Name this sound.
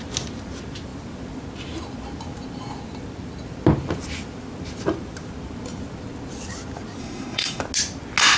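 pouring liquid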